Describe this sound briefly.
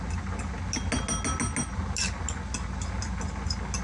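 A spoon tapping, clinking and scraping against bowls as mashed egg yolk is scraped from a small bowl into a bigger one.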